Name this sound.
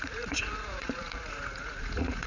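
knocks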